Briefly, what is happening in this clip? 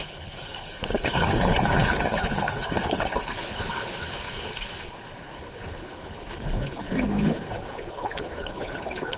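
Scuba diver's regulator exhaust.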